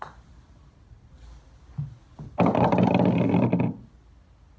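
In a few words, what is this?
golf ball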